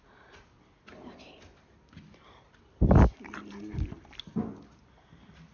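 A horse snorts once, loudly, about two and a half seconds in, followed by a short low pitched vocal sound from the animal.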